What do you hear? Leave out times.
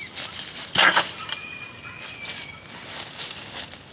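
Dry leaves and brush crackling and rustling as someone moves through them gathering sticks.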